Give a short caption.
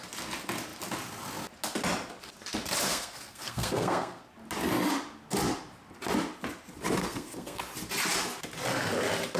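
Cardboard shipping boxes being broken down by hand, with the packing tape cut with scissors.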